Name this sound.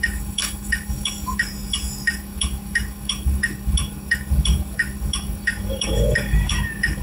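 turn signal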